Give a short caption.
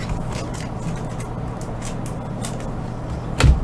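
Mostly near silence with faint scattered clicks of cards and packs being handled.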